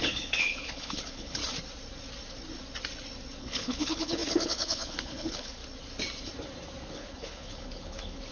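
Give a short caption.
Leaves and branches rustling, with small clicks and snaps, as oleaster fruit is picked by hand from the bush.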